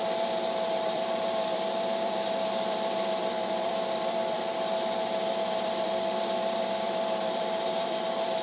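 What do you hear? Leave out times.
Cine film projector running: a steady mechanical whirr over a constant hum.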